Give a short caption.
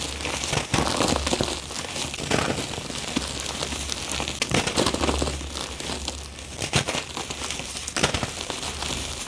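Hands crushing and crumbling blocks of gym chalk into powder: a continuous gritty crunching dotted with many sharp little snaps.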